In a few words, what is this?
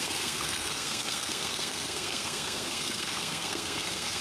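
stream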